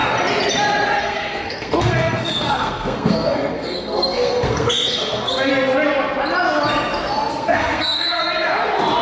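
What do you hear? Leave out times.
Live basketball game sounds echoing in a large gym: a basketball bouncing on the floor, players and spectators calling out and talking, with short high squeaks scattered throughout.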